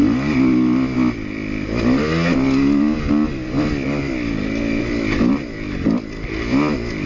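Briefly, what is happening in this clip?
Motocross dirt bike engine at hard throttle, its pitch climbing and dropping again and again as the rider accelerates and shifts, with a few stretches held steady at high revs.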